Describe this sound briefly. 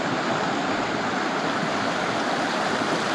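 Shallow creek water rushing and splashing over rocks in a small rapid: a steady, even rush.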